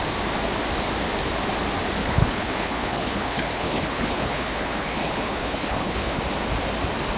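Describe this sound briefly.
Steady rushing of river water, unbroken by speech.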